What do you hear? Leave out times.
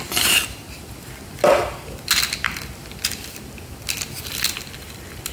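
Plastic felt-tip pens handled and pulled apart by hand: scattered sharp plastic clicks and clatters with short rustles in between.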